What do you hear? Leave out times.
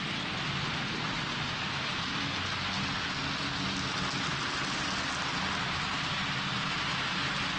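H0-scale model train running on the layout's track: a steady, even rolling rattle of wheels on rails with a faint motor hum underneath.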